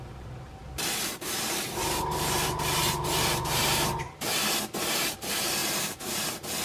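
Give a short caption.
Airbrush spraying paint in repeated short bursts of hiss as the trigger is worked on and off, with an air compressor humming underneath in two stretches.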